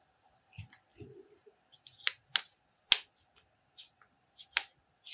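Laptop keyboard keys and computer mouse buttons clicking: about seven irregular sharp clicks, with two soft low thumps about half a second in.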